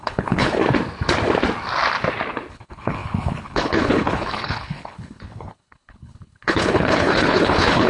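Fireworks going off: dense runs of sharp cracks and pops over continuous crackling. A short break comes a little after halfway, then the loudest and densest run of cracks follows.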